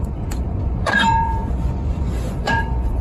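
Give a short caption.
Metal clinking as steel-backed brake pads are fitted into a Unimog's front brake caliper: several separate clinks, some ringing briefly.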